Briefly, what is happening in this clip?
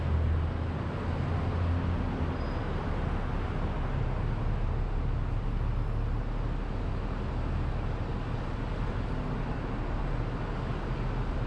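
City street traffic: a steady wash of passing vehicles.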